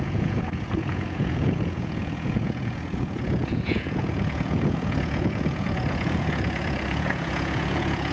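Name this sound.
vehicle engine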